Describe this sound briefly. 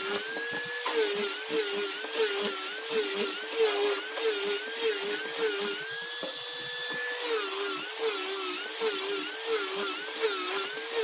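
Angle grinder with a sanding pad running as it sands a wooden dowel.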